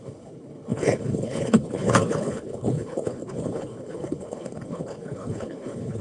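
Low rumble of wind and handling noise on the microphone, with a few short scrapes about a half and one and a half seconds in.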